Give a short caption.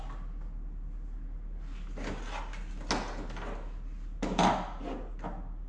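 Wiring harness being handled and routed in a car's engine bay: a series of short clicks and knocks from plastic connectors and clips.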